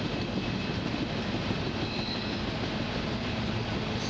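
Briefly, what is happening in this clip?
Freight train rolling along, heard from aboard an open railcar: a steady rumble and rattle of steel wheels on rail.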